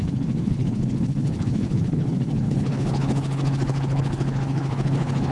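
Helicopter running steadily overhead, its rotor beating in rapid, even pulses over a steady low hum.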